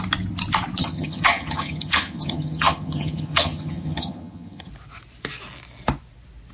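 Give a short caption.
Hand squeezing and kneading thick, foamy slime: a run of sticky pops and crackles over a steady low hum.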